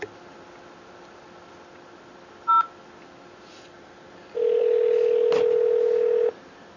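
A single short telephone keypad beep about two and a half seconds in, then a steady ringback tone for about two seconds over the phone line as the call is put through from the automated menu to a Walmart associate.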